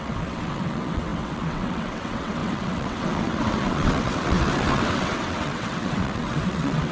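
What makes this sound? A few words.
ocean waves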